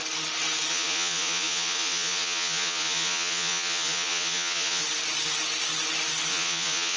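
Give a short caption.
Handheld power tool running at a steady speed, grinding rust buildup off a steel snowblower auger shaft to clean it up for new parts.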